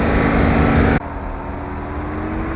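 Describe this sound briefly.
Nissan Patrol's engine under load as it ploughs through deep snow, its revs rising and falling.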